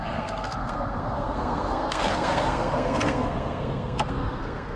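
Water splashing and swirling as a landing net is dipped over the side of a kayak and a carp is let out of it. The splash is loudest about two seconds in, with a few small knocks around it.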